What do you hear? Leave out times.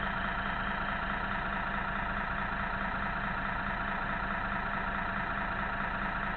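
Engine-sound module of a radio-controlled Scania model truck playing a steady diesel idle.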